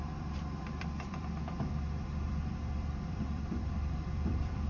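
Steady low machine hum with a thin steady whine above it, and a few light clicks and rustles of a card of small plastic parts being handled about a second in.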